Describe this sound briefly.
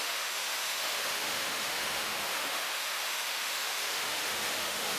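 Steady, loud rush of wind over a 360 camera's microphones in paramotor flight, with the paramotor engine's faint steady drone underneath.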